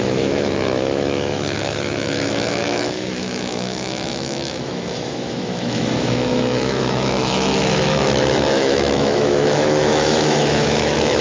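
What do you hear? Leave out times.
Several flat-track racing motorcycles running at race pace, their overlapping engine notes rising and falling in pitch as the bikes circle the dirt oval.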